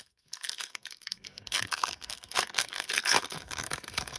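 A crimp-sealed hockey-card pack wrapper being torn open and crinkled by hand. It makes a dense run of crackling that starts about half a second in and is loudest in the middle.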